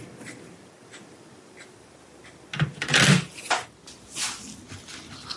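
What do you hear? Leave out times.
Plastic snap-fit clips of a laptop's bottom cover popping loose as a plastic pry tool works around the edge, a series of sharp clicks and snaps with plastic scraping and rubbing between them as the cover is lifted off.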